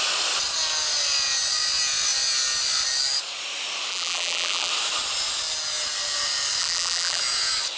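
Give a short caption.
Angle grinder with a thin cutting disc cutting through the metal casing of a microwave magnetron, a loud, steady, high grinding.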